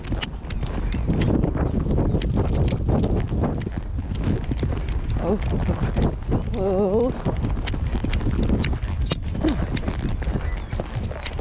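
A horse cantering on a sand arena, heard from the saddle: repeated hoofbeats with wind noise on the microphone, and a brief wavering vocal sound about six and a half seconds in.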